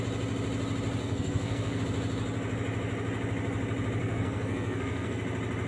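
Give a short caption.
Ship's diesel engine running with a steady low drone.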